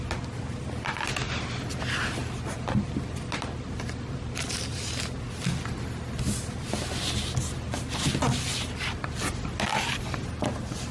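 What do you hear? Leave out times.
Thin polypropylene packaging bag crinkling and tearing in irregular bursts as a thin plastic chopping board is unwrapped.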